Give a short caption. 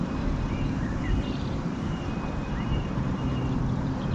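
A low steady hum over a rumble.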